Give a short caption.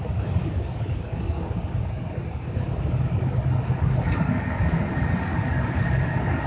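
Steady road and engine noise inside a car cabin at highway speed, a low rumble throughout.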